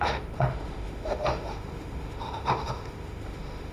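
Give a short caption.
Kitchen knife chopping a red bell pepper into small squares on a plastic chopping board: a dozen or so sharp, irregularly spaced knocks of the blade on the board.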